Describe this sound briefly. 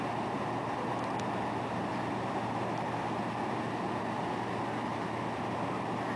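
Steady machinery running: an even rushing noise over a constant low hum, unchanging throughout.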